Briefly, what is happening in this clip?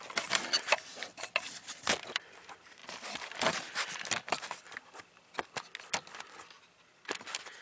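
Close handling noise: rustling and crackling with many sharp clicks as hands work the wiring connector of an evaporator temperature sensor under a car's dash.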